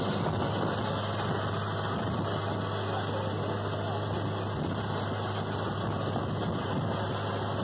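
Longtail boat engine running steadily at speed, a constant low hum with a rush of wind and water.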